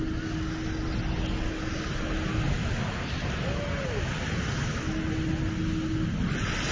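Small surf washing onto the sand under wind rumbling on the microphone, with a brighter wash of hiss near the end. A steady humming tone sounds twice, with a short falling tone between.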